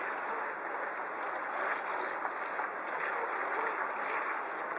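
Steady rush of river water spilling over a low weir, mixed with the churning splash of a small radio-controlled boat's propeller cutting through the water close by.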